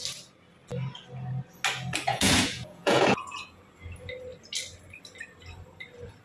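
Kitchen handling noises: a few knocks and clatters, with one sharp clack about two and a half seconds in. Then faint dribbling as cooking oil is poured into an empty aluminium pressure cooker.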